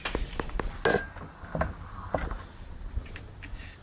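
Handling noise from camera equipment being moved and touched: a string of sharp clicks and knocks, the loudest about a second in.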